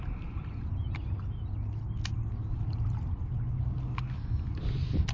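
Small waves lapping and gurgling against a plastic kayak hull over a steady low rumble, with about four sharp taps scattered through.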